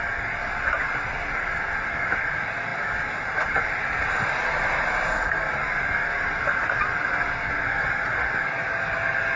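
Gully-emptying truck's vacuum suction unit running with a steady rushing noise, with a few short, sharp metallic clicks and knocks as its arm handles the cast iron drain grate.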